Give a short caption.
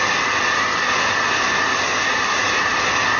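Dog blow dryer running steadily, air rushing with a constant high whine, as it dries a wet dog's coat after a bath.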